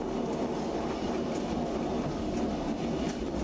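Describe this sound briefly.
Passenger train running steadily along the track, heard from on board: a continuous rumble of wheels and running gear.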